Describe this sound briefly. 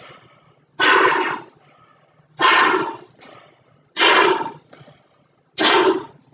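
A weather balloon being blown up by mouth.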